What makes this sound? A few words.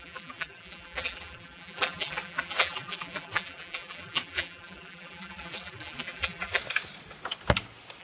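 hail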